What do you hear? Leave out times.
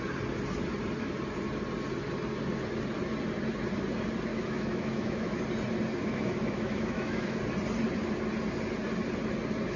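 Automatic napkin tissue production line running: a steady machine hum with held low drone tones and a few faint clicks.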